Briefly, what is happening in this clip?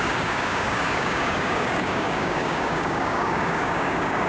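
Steady, loud rushing cabin noise inside an Airbus A320-232 in flight: airflow and engine noise heard from a passenger seat.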